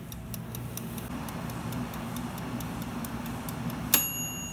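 Air fryer running with a steady low hum while its timer dial gives a run of sharp ticks as it is turned. Just past four seconds the timer's bell strikes once with a loud ding that rings on, marking the end of the cooking time.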